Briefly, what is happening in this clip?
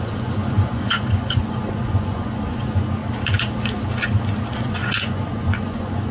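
Golden hamster moving through crinkled-paper bedding and into a clear plastic dish, making scattered small clicks and crackles.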